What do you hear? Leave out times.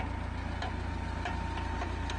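Suzuki X-90's 1.6-litre four-cylinder engine running at low revs as the 4x4 crawls over rutted sand, a steady low hum growing louder as it approaches.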